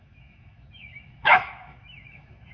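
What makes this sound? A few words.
bird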